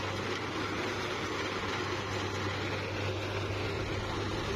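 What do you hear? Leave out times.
An engine running steadily at an even speed, with a constant low hum.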